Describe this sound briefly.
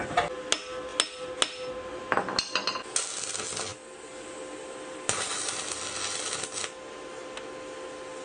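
Hand tools knocking, clinking and scraping on the rusted metal parts of a 1115 diesel engine as it is taken apart.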